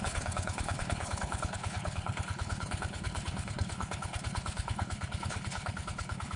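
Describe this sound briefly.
Yanmar TF 65 single-cylinder diesel engine of a two-wheel hand tractor running steadily under load in paddy mud, with a rapid, even chugging beat.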